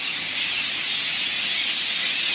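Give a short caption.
Dense, steady, high-pitched insect chorus, an unbroken buzzing hiss.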